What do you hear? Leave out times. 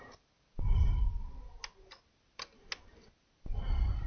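Clicks and knocks of a laptop's plastic case being handled and shifted on a workbench, in short bursts with dead silence between.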